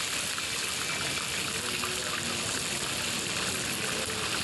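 Fish pieces deep-frying in a pan of hot oil: a faint, steady sizzle with many small pops and crackles.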